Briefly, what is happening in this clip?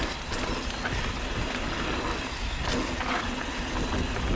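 Mountain bike ridden down a dirt trail: a steady rush of wind on the microphone with tyre and drivetrain rattle, broken by a few sharp knocks from bumps.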